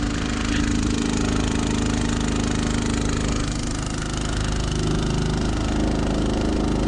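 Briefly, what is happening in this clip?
Small single-cylinder four-stroke engine on a longtail mud motor running steadily at speed, pushing a jon boat under load.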